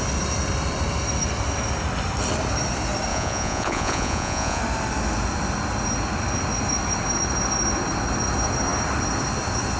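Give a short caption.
Steady low rumble and hiss of outdoor background noise.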